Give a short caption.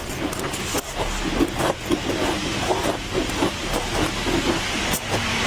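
Soft shaved ice being chewed close to the microphone: a continuous run of crisp little crunches, with a plastic spoon scraping and scooping through a tray of the ice.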